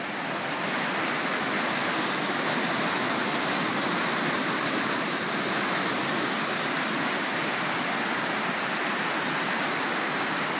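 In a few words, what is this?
river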